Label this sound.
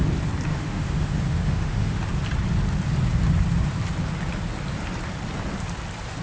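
thunderstorm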